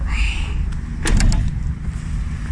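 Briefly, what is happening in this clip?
The van's double rear cargo doors slammed shut one after the other.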